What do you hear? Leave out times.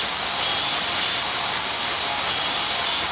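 A steady, loud hiss of noise that does not change, with no clear tone or beat in it.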